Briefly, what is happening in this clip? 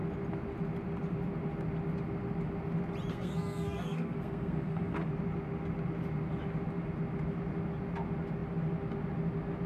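Airbus A320 cabin noise while taxiing: the jet engines running at taxi idle make a steady drone, with a constant low hum and a higher steady tone.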